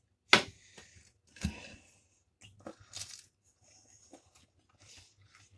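A few sharp clicks of a metal knife and fork against a plate, then a breaded chicken nugget being bitten and chewed with faint crunching.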